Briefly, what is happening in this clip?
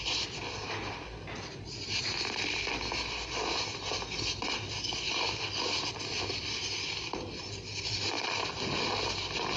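Clumps of pink-tinted baking soda crushed and crumbled between fingers and rubbed against a hard surface: irregular crunching and crackling with soft scraping of the powder, over a faint low hum.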